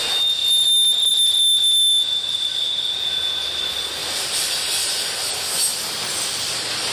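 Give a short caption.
A freight train's cars rolling past with a steady rumble of steel wheels on rail.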